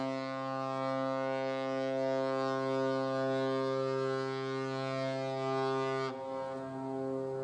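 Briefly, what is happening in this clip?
Ship's whistle of the JMSDF helicopter destroyer Izumo sounding a whistle signal.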